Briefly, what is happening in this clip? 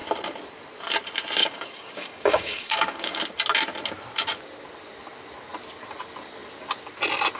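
Cordless drill with a step drill bit cutting holes through a plastic enclosure lid, heard in several short bursts broken by abrupt cuts, with scattered clicks and scrapes.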